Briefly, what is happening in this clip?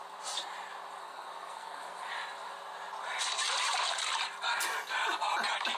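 Indistinct voices over a steady low electrical hum.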